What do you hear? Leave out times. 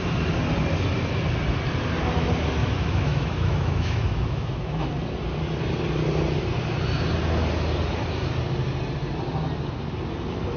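Steady low rumble of road traffic.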